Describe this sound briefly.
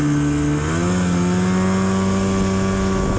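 Polaris Assault snowmobile's two-stroke engine running loud and steady under way. Its pitch dips and climbs back several times as the throttle is eased and reopened.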